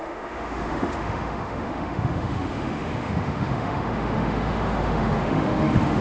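Rumble of an approaching vehicle, growing steadily louder.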